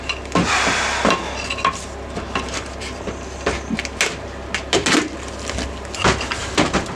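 Pieces of wood and tools being handled on a workbench: scattered knocks and clicks as they are set down and moved, with a short scraping rub about half a second in.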